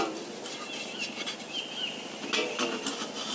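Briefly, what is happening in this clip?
A metal kettle being handled and hung on a wooden stick over a campfire: a series of sharp clinks and knocks.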